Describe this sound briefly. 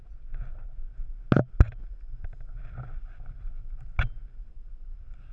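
Climber's movement on rock, heard through a body-worn camera: clothing rubbing on the microphone and boots scuffing stone.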